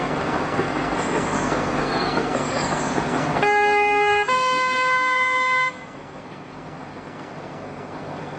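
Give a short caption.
Small narrow-gauge diesel locomotive running.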